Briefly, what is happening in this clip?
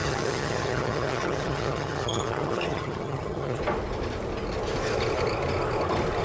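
Heritage railway train rolling along the line: a steady running rumble from the wheels on the rails, with scattered clicks from the rail joints and a few brief high wheel squeals.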